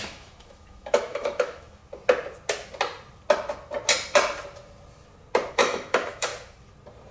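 Hand tool clinking and knocking against metal parts of a motorcycle during repair work: irregular sharp metallic clicks in small clusters, dying away near the end.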